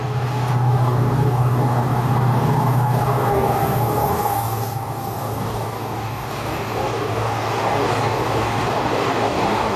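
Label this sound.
train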